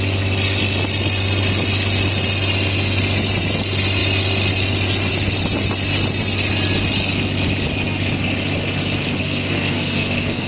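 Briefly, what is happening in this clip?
Tractor engine running steadily under load as it hauls a boat trailer up a slipway: a continuous low hum with a higher, slowly wavering whine above it.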